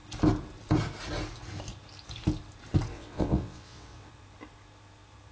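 Wooden spoon stirring a thick, wet mixture of corn kernels and sauce in a saucepan: an irregular run of sharp knocks and wet sounds that stops about three and a half seconds in.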